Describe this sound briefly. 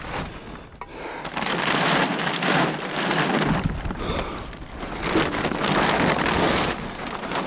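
Plastic tarp rustling and crinkling in surges as it is pulled back off a sawmill.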